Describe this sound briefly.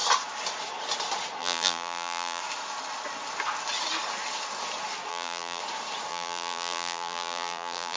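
Diced carrots, peas and corn sizzling steadily in a wok while a metal ladle and spatula stir and scrape.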